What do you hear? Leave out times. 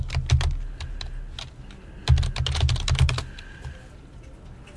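Typing on a computer keyboard in two quick runs of key clicks.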